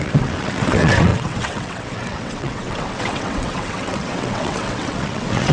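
Steady rush of whitewater rapids, with a few knocks and thuds about a second in and again near the end as a swamped canoe is hauled up and tilted on its side to empty it.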